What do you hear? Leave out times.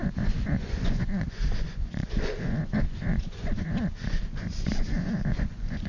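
A hiker's footsteps crunching in packed snow with trekking-pole strikes, over a constant low rumble on the microphone and heavy breathing.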